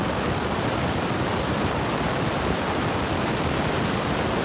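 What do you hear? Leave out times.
Dry-ice blasting nozzle firing a jet of compressed air and 3 mm dry-ice pellets at a wooden beam.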